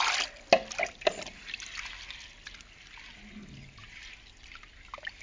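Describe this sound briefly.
Hands rubbing and squeezing soaked split urad dal in water in an aluminium pot, a continuous wet swishing and splashing of many short strokes that loosens the black husks.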